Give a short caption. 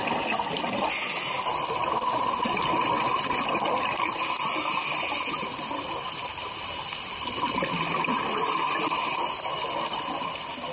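Scuba breathing heard underwater through a regulator.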